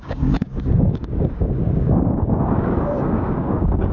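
Road and wind noise inside a moving car, a steady low rumble, with a few knocks from the camera being handled in the first second.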